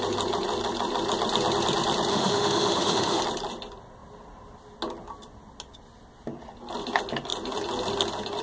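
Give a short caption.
1949 Singer 15-91 sewing machine, its gear-driven potted motor running at speed and stitching through six layers of denim.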